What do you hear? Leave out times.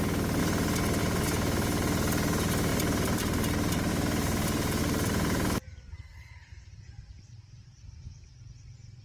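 Small tracked rice combine harvester running steadily while cutting rice: a constant engine drone with the whir of the machinery, heard from the driver's seat.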